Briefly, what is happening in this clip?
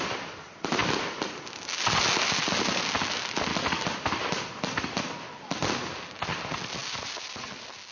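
Fireworks going off.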